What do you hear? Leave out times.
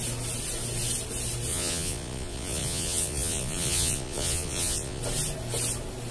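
Paintbrush stroking a fresh coat of paint onto a drywall board.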